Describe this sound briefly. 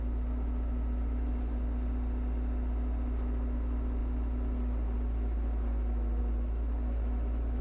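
Tractor engine running steadily, heard from inside the closed cab, a constant low rumble with a steady hum over it.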